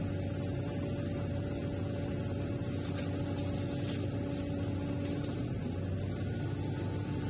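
Hydraulic excavator's diesel engine running steadily as the boom and bucket move, heard from inside the operator's cab. A few faint rattles come in around the middle.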